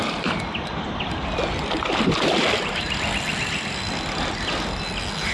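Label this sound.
fish splashing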